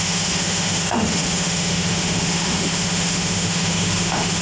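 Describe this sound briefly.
Marinated chicken strips sizzling steadily as they fry in hot oil in a nonstick frying pan, stirred with a wooden spoon.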